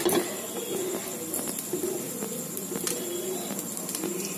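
A metal spatula clinks against a kadai of hot oil at the very start. After that it is quiet apart from a faint, low bird cooing that comes and goes.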